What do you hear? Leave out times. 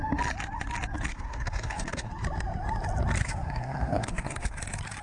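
Underwater sound picked up through a camera's waterproof housing: a dense rumble with a wavering hum.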